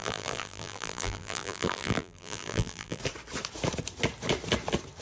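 Plastic shipping packaging, a yellow poly mailer and a clear plastic bag, crinkling and rustling as it is pulled open and handled. It makes many quick, irregular crackles.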